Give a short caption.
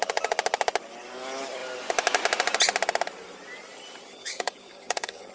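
Carving chisel driven into a wooden board by quick, even taps from a mallet, in runs of rapid strikes that stop and start several times.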